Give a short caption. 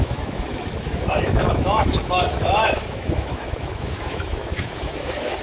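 Wind buffeting the microphone in gusts.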